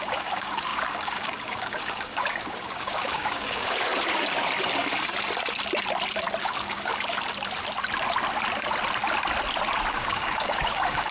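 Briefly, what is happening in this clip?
Shallow river water trickling and splashing.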